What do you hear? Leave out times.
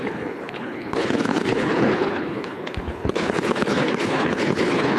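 Fireworks display: shells bursting in dense, overlapping crackling salvos.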